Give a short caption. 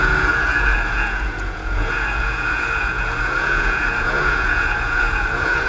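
Snowmobile engine running under load in deep powder, its pitch rising and falling as the throttle is worked, over a steady high whine and a low rumble.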